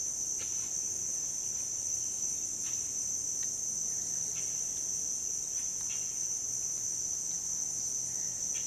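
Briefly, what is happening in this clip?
Steady high-pitched insect chorus, the continuous trill of crickets. Occasional faint bird chirps sound over it.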